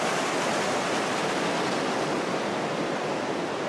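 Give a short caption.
Crystal Creek roaring as it cascades over boulders.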